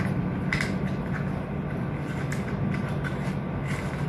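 Light clicks and taps of a smartphone holder being fitted onto a tripod head by hand: several separate short clicks, the sharpest about a second in, over a steady low hum.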